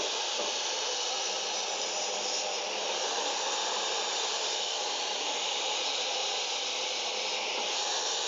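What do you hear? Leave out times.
Maktec MT243 cut-off saw, rated 2000 W and 3800 rpm and fitted with a toothed aluminium-cutting blade, running continuously while beef and bone are fed through it. It makes a steady, loud rushing noise.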